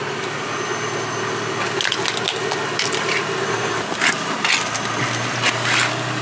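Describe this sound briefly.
A car engine idling steadily.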